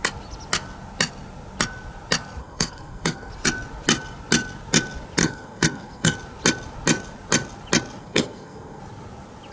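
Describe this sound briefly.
A thin perch stake being hammered into stony ground.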